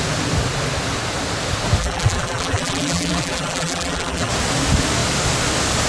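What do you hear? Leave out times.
Steady rushing wind noise on the microphone, with a low rumble beneath it and a few soft low thumps.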